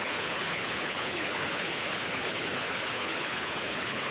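Steady rushing of a rocky river flowing over stones, an even hiss that does not let up, with one small click about a second in.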